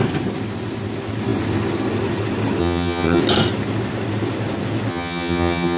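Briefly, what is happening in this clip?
Clinks of kitchenware.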